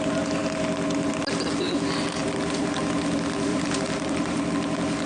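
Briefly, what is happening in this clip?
An engine running at a steady idle: a low, even hum.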